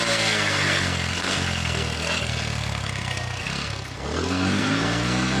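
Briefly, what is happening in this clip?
TVS Ntorq 125 scooter's single-cylinder engine revved hard.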